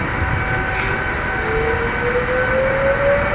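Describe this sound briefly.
Trenitalia Pop (ETR 104) electric multiple unit pulling away from the platform, its traction motors giving a whine that rises steadily in pitch as the train gathers speed, over the general running noise.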